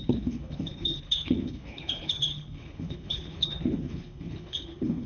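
Whiteboard marker squeaking across a whiteboard as a word is written: a run of short, high squeaks in uneven strokes.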